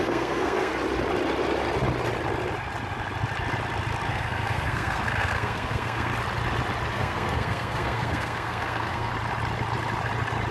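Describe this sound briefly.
Honda motor scooter's engine running steadily while riding, with wind and road noise.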